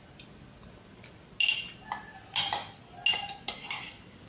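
Metal teaspoon clinking and scraping against a ceramic mug of ice cream: about six sharp clinks, each with a short ring, starting about one and a half seconds in.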